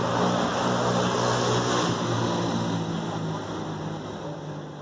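Small single-cylinder street motorcycle engines running, one close by idling with a steady low hum, over a broad hiss of outdoor traffic. The sound fades out over the last two seconds.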